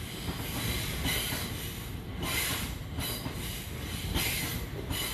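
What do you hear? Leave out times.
Freight train of open box wagons rolling past close by: a steady low rumble of wheels on rail.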